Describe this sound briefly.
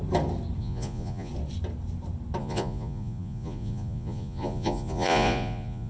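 Metal hand tools and parts clinking and knocking as a wrench is worked on the underside of a pickup truck: scattered light clicks.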